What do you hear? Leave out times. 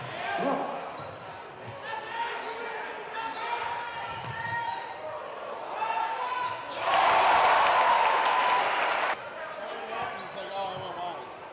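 Basketball game in a gym.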